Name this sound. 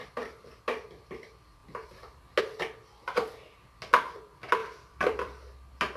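spoon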